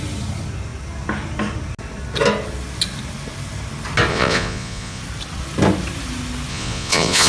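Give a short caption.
Crab sizzling in an aluminium wok, with scattered clinks and knocks of a metal spoon against the pan.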